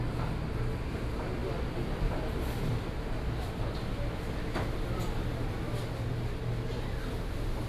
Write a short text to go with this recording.
Underground floor, Meat wholesale market, Binaural recordings, Sony PCM D100+ Soundman OKM II